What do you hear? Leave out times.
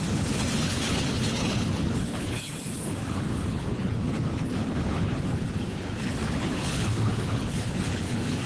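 Norfolk Southern double-stack intermodal freight cars rolling past, a loud steady rumble of steel wheels on rail.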